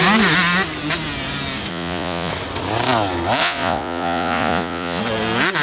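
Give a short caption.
Two-stroke motocross bike engine running hard, its pitch rising and falling repeatedly as the throttle is worked through turns and over jumps.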